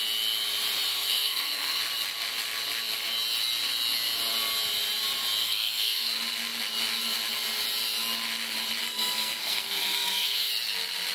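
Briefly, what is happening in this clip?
Angle grinder cutting through the steel shell of an inverter air-conditioner compressor: a steady, loud grinding with the motor's whine dipping and recovering as the disc bites.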